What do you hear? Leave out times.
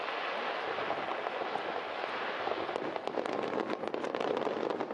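Aerial fireworks display: a dense barrage of shells bursting in rapid, continuous crackling and popping.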